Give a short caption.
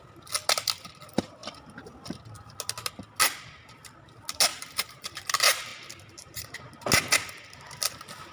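Brown packing tape pulled off a handheld tape dispenser in several short noisy strips, used to tape shut the caps of plastic bottles, mixed with sharp clicks and knocks of the dispenser and bottles being handled and set down.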